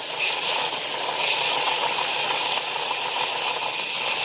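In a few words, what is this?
robot motor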